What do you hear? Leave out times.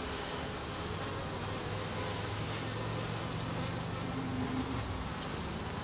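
Honeybees humming steadily around an open top-bar hive, a dense colony buzz.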